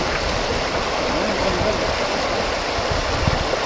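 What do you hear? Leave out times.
Shallow river running over stones, a steady rush of water.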